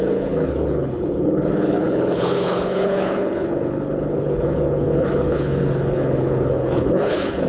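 Ford Mustang V8 exhaust cruising at city speed, heard from inside a car: a steady drone whose pitch steps a few times as the revs change. Two short hissing rushes come about two seconds in and again near the end.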